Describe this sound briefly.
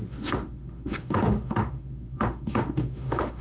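Kitchen handling sounds.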